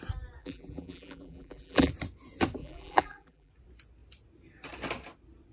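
Sharp plastic clicks from handling a multicooker's pressure-cooking lid and its pressure-release switch: a few faint ones, then four louder ones within about a second and a half, followed by a short soft rustle.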